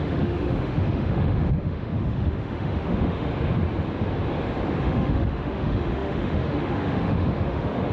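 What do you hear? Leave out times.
Jet airliner's engines at takeoff thrust as a Boeing 787-9 takes off: a loud, steady rumble with a droning tone.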